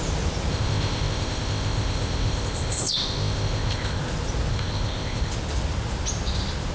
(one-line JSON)
{"title": "Chaumont-Gistoux, Belgique - The forest", "date": "2016-09-10 11:25:00", "description": "The quiet forest sounds.", "latitude": "50.69", "longitude": "4.65", "altitude": "113", "timezone": "Europe/Brussels"}